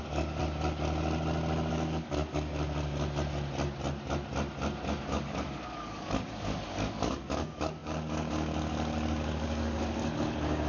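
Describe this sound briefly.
Large tractor diesel engine running hard and continuously at a tractor pull, with its pitch dipping briefly a couple of times.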